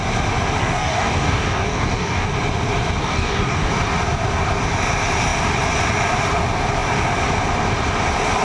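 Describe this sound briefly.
F/A-18 jet engines running at high power on the carrier deck.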